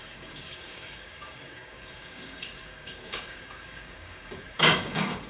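Water running into a kitchen sink, with scattered small splashes. About five seconds in come a few loud, sudden splashing clatters.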